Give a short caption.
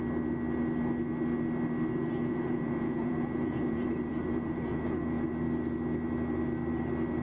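Steady cabin drone of a Boeing 737-800 in flight, heard from inside the cabin over the wing: its CFM56-7B turbofan engines and the rushing airflow, with a steady low hum and a thin high whine above it.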